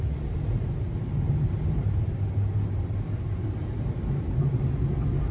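Tunnel car wash working over the car, heard from inside the cabin: water and foam pouring over the windshield with a steady low rumble.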